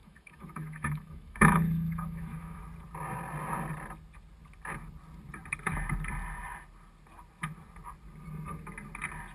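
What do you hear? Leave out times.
Water lapping and slapping against the hull of a small sailboat under sail, close to the microphone, in irregular washes. There are a few sharp knocks.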